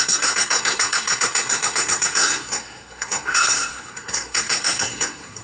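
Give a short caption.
Hydraulic rock breaker on a Komatsu PC70 excavator hammering hard rock boulders.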